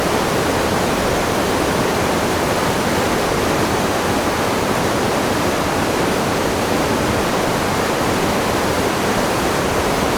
L'Aigle, France - La Risle à l'Aigle
Rivière La Risle, qui coule au centre de l'Aigle
13 February 2014